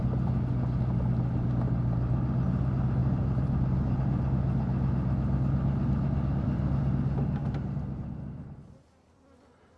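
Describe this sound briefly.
Truck engine running steadily, heard from inside the cab.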